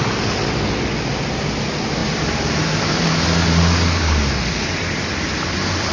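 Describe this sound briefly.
Cars driving through standing water on a flooded street: a steady hiss and splash of tyres through the water.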